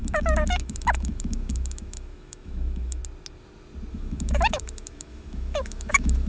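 A woman's voice played back at double speed, raised in pitch and too fast to make out, in a few short bursts over a low hum, with scattered light ticks.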